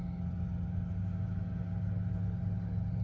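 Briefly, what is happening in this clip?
A vehicle engine running steadily.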